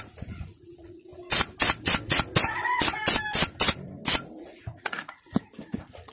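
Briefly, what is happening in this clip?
Pneumatic upholstery staple gun firing staples through fabric into a wooden bench frame: one shot.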